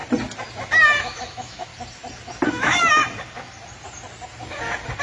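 Chickens clucking: three short calls about two seconds apart.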